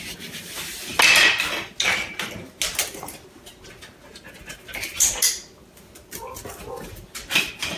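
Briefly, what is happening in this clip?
A dog sniffing and panting in short bursts of breath while it noses over wooden scent articles to pick out the one carrying its handler's scent.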